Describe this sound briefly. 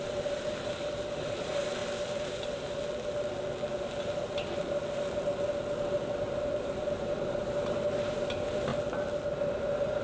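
Hot wok sizzling as liquid is poured onto fried chili bean paste and aromatics.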